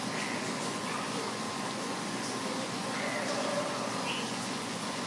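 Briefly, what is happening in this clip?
Steady rain hissing.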